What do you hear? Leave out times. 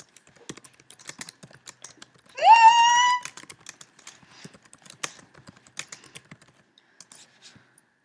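Scattered clicks of typing on a laptop keyboard, with pauses between bursts of keystrokes.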